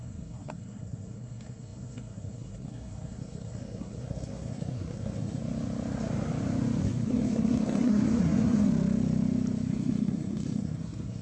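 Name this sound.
vehicle engine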